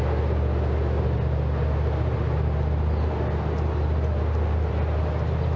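Steady low hum of a running motor, unchanging in pitch.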